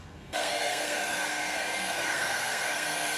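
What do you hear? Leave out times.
A hair dryer running steadily.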